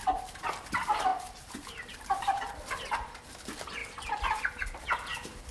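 A brood of baby chicks peeping: many short, falling chirps overlapping several times a second.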